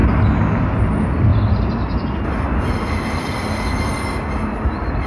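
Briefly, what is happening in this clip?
A train running along the track, a steady rumble with two spells of high-pitched wheel squeal.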